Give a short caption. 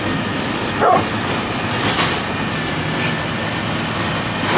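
Brindle pit bull barking at intervals, about thirteen short barks, some single and some in quick pairs, over a steady low background hum.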